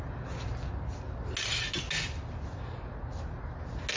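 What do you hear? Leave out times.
Metal backsword blades clashing in fencing exchanges.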